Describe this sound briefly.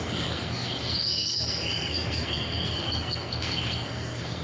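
Birds calling, one with a steady run of short chirps, over the faint wash of the sea.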